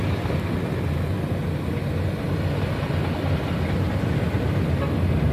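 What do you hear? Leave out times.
Road and engine noise heard inside a moving vehicle on a highway.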